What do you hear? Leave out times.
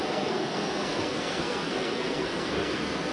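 Fast creek water rushing and tumbling over rocks in whitewater riffles: a steady, even rushing noise close by.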